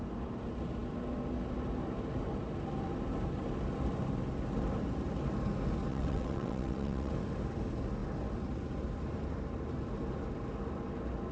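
Car engine and road noise heard from inside the cabin at highway speed: a steady drone with no gear changes or clear revving.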